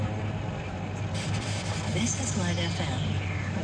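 Steady low drone of a car's engine and road noise, heard from inside the moving taxi's cabin, with voices talking over it.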